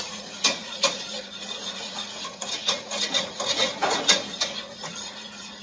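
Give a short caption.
Wire whisk stirring a custard base of egg yolks, milk and cream in a stainless steel saucepan.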